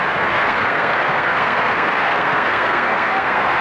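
Studio audience applauding steadily, a dense, even clatter of many hands clapping.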